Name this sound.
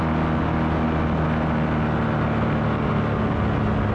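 aircraft engine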